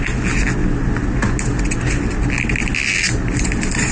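Cardboard packaging being handled: a few light taps, then a short scratchy rustle about two and a half seconds in, as a coiled USB cable in its cardboard sleeve is lifted out of the phone box's cardboard compartment.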